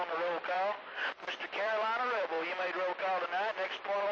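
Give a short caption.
A man's voice received over an AM CB radio, strong on the signal meter but not made out into words.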